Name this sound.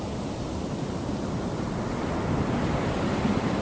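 ocean surf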